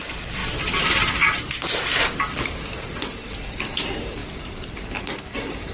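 Dried noodles dropped into a wok of boiling water, then wooden chopsticks stirring them, with scattered clicks and knocks of the chopsticks against the wok.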